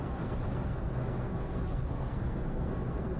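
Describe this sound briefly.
Car driving along at steady speed: a continuous low rumble of engine and road noise that never lets up.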